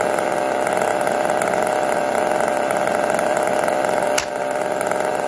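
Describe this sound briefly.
Two-stroke chainsaw idling steadily.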